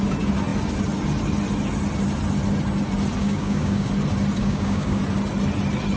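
Hot-forging screw press line machinery running with a steady, loud drone and a constant low hum.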